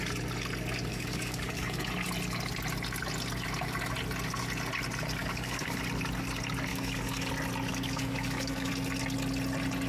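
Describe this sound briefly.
Water trickling steadily, as from a terrarium's water feature, over a constant low hum.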